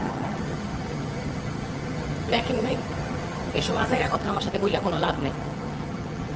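Low, steady rumble of a running vehicle heard from inside its cab.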